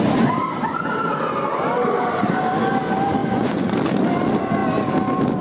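Expedition Everest roller coaster train rumbling and rattling along its track through a dark tunnel, with riders' long drawn-out screams over it.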